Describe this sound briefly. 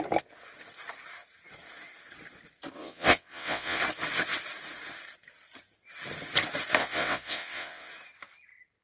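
Wet clothes being scrubbed and rubbed by hand, in repeated bouts of scrubbing noise with brief pauses and a few sharp knocks.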